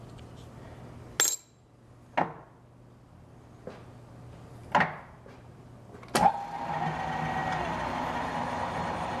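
Drill press running with a low hum, then switched off with a sharp click about one and a half seconds in. A few separate metallic clunks follow as the speed range is changed, then another loud click and the machine starts again with a louder, steady whine in high range.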